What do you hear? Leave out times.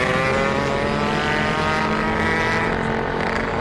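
Small motorcycle engines accelerating.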